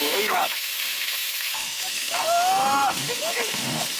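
Steady sizzle of swordfish pieces frying in hot oil in a wide pan while being stirred. Two brief pitched calls sound over it, a short one about half a second in and a longer, louder one around three seconds in.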